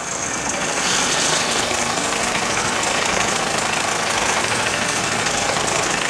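Dennis Dart single-deck bus's rear-mounted diesel engine running under way, heard from inside the saloon, a steady fast diesel clatter that grows louder about half a second in and then holds.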